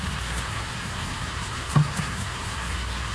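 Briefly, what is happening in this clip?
A few faint, scattered metallic clicks of a screwdriver turning the small Phillips screws on the front gearbox plate of a cordless drill, over a steady low hiss.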